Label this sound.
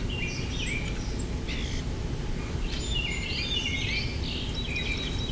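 songbird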